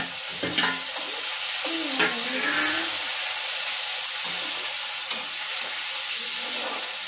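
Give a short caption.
Chopped tomatoes sizzling in hot oil as they go into a pan of softened fried onions: the sizzle comes up suddenly and slowly dies away.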